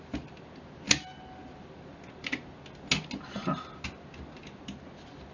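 Sharp clicks and taps of metal parts on a folded Zeiss Ikon Super Ikonta folding camera as it is handled and turned over. There are about half a dozen separate clicks. The loudest comes about a second in and has a brief metallic ring.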